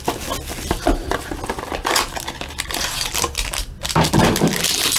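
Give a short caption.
A foil Panini football card pack being torn open and crinkled by hand.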